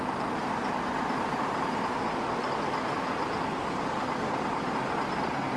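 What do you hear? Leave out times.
Steady road traffic with buses running.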